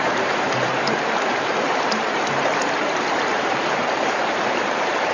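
River water flowing steadily: a continuous, even rush of water.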